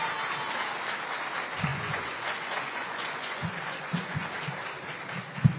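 An audience applauding, the clapping thinning out and dying away near the end.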